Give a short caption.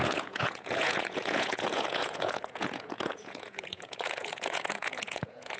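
Plastic Kurkure snack packet being handled and opened, crinkling and crackling irregularly throughout, with some crunching.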